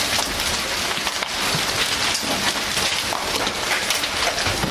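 Heavy downpour of large hail mixed with rain, a dense, steady clatter of countless hailstones striking the ground, roofs and parked cars.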